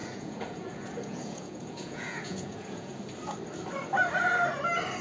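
A rooster crowing once, about three and a half seconds in, for about a second, with a fainter call a couple of seconds before it.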